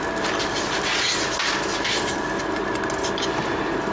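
Spatula and a second utensil knocking and scraping lightly in a non-stick frying pan while an omelette is rolled: a few soft clicks, the sharpest about one and a half seconds in, over a steady faint hum.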